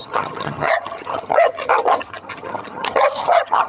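A dog barking and yipping in a rapid, irregular series of short, loud bursts.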